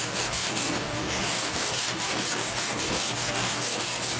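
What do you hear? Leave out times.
Hand sanding block with sandpaper rubbing over cured body filler on a car's steel dog-leg panel.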